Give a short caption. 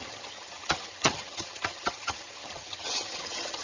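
Dry bamboo leaves and sticks rustling and crackling under a person crouching and crawling.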